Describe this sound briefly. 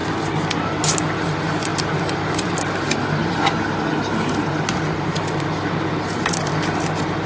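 Light clicks and taps of trading cards being handled and flipped through over a steady low hum.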